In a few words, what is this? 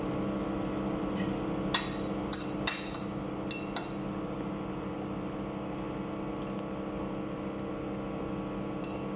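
fork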